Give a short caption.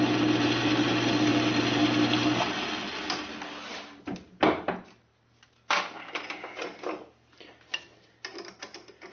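South Bend 13-inch metal lathe running with a steady hum as a drill in the tailstock chuck feeds into the spinning workpiece.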